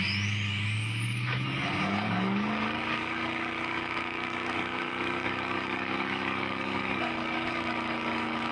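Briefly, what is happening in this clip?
2004 Ford F250's Power Stroke diesel V8, breathing through Flowmaster Pro Series mufflers, revs up and is held at high revs in a burnout while the rear tires spin and screech.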